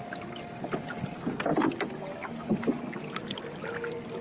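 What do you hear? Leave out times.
Small wooden boat moving on open water, with scattered knocks and splashes of wood and water against the hull.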